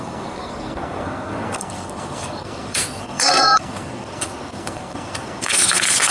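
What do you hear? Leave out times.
Food-prep handling sounds in short separate bursts.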